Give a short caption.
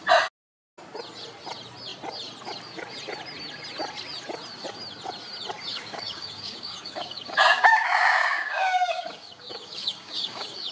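Chickens calling.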